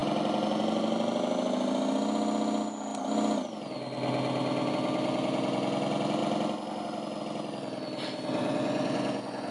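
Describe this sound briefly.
Simulated truck engine sound from an ESP32 RC sound controller played through small speakers. It revs up and drops in pitch at each gear change of the virtual transmission.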